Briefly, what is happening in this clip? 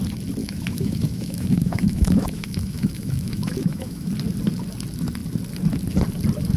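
Muffled underwater sound picked up by a camera under water over a coral reef: a steady low rumble of moving water with many scattered faint clicks and crackles.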